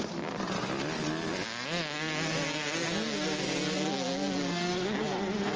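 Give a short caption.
Several motocross bikes racing past, their engines revving hard and easing off, the pitch rising and falling with the throttle as bikes overlap.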